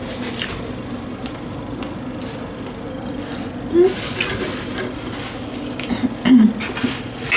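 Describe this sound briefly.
Thin plastic bag crinkling and rustling as a plastic takeout tray is unwrapped, in two spells.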